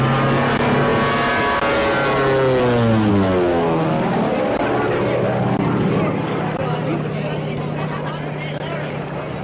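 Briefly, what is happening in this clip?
Single-engine light propeller plane buzzing low overhead.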